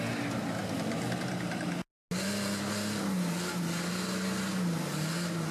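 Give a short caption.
Off-road 4x4 engines revving hard under load, the pitch rising and falling over and over as the wheels fight for grip in mud.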